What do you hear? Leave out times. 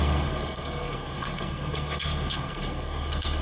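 Light, irregular clicks and taps, about a dozen scattered through, over a faint low hum.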